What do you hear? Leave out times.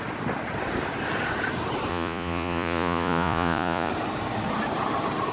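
City street traffic: cars passing and engines running.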